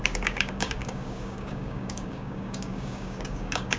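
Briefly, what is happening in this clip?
Typing on a computer keyboard in several quick bursts of keystrokes, with a few single clicks in between.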